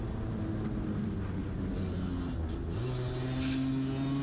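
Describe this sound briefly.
Race-tuned Lambretta scooter's two-stroke engine, heard onboard at racing speed. Its note holds high, drops sharply a few times as the throttle shuts for a corner or a gear change, and climbs again.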